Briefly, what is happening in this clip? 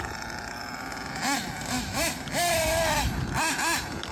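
The small two-stroke nitro engine of a Kyosho Inferno NEO ST 3.0 RC truggy, revving in quick repeated throttle blips, its pitch rising and falling as the car accelerates and slows.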